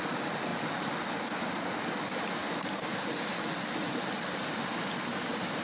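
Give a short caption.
Steady rush of a mountain river flowing over stones, with a few short sharp clicks as stones are handled and knocked together.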